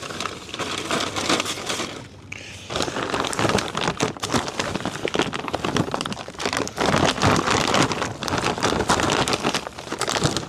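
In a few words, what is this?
packaging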